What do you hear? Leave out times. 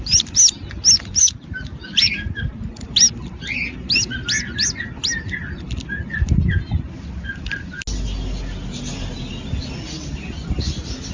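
Budgerigars chirping: bursts of quick, sharp, high chirps in runs, with softer, lower chirps between them.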